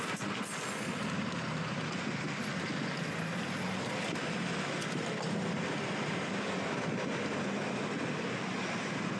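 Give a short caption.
Wind rumbling on a phone microphone carried on a moving bicycle, mixed with street traffic noise.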